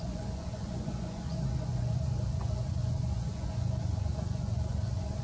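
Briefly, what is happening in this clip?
Steady low hum of an idling engine, with a few faint high chirps.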